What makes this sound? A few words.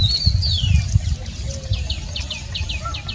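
bird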